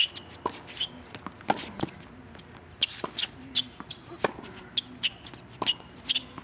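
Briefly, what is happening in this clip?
Tennis balls struck by rackets and bouncing on a hard court during a baseline rally.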